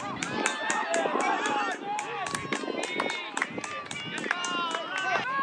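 Several voices shouting and calling over one another in rising and falling cries, as players and spectators yell during an attack on goal in an outdoor soccer game.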